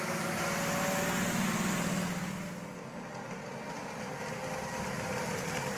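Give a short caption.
Engine of a camouflaged WWII German military car running as it drives through mud.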